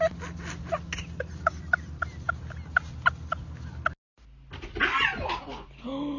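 A small dog gives a quick run of short, high yips, about four a second, that stops abruptly about four seconds in. Then two cat calls follow: first a rough, noisy cry, then a shorter meow near the end.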